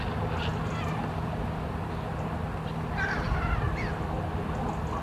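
Gulls calling over a flock of waterbirds on a lake: scattered short, harsh cries, a few together about three seconds in and another near the end, over a steady low hum.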